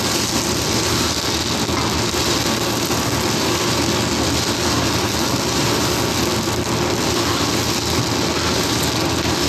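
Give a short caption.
Rice and chopped vegetables sizzling steadily in a nonstick frying pan while being stirred with a wooden spatula.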